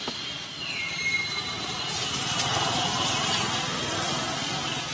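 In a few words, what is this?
animal call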